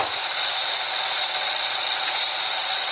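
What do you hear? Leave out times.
Sawmill band saw running and cutting lengthwise through a log: a loud, steady, high-pitched hiss.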